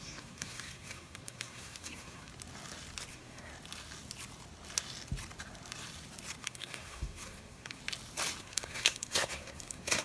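Sand slime, a white glue slime mixed with coloured sand, being stretched and squished by hand: faint soft crackles and small pops, growing more frequent and louder near the end.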